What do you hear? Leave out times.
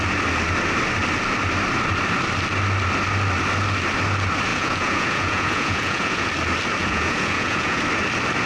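Steady wind rush and tyre-on-road noise from a moving truck, picked up by a camera mounted on the outside of the truck body, with a low rumble underneath.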